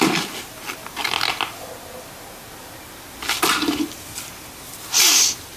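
Sheets of paper rustling and being handled, in four short bursts with pauses between them.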